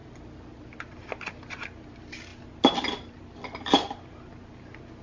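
A thin metal blade picking at the seal of a small gift box: light scratches and clicks, with two sharp metallic clinks about a second apart near the middle.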